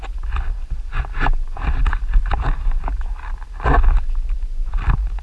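Wind rumbling on a handheld action camera's microphone, with irregular scuffing and rustling from walking on a dirt trail and handling the camera pole; the loudest scuff comes about three and a half seconds in.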